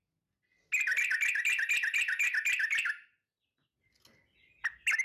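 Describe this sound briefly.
Yellow-vented bulbul (trucukan) singing.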